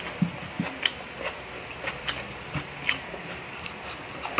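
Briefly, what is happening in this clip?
A person eating rice and fish by hand: soft chewing with scattered small clicks and taps of fingers and food against the plate.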